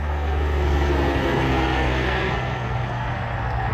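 Semi truck's diesel engine droning as it drives past on the highway. The drone swells to its loudest a second or two in, then eases off, falling slightly in pitch as the truck goes by.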